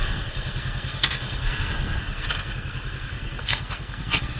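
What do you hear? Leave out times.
Honda CB500F parallel-twin motorcycle engine pulling away and accelerating.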